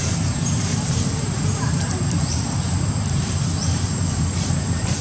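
Outdoor ambience: a steady low rumble under a continuous high-pitched tone, with a few faint ticks.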